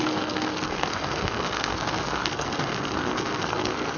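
Mutton karahi gravy simmering over a coal fire: a steady bubbling hiss with small scattered pops.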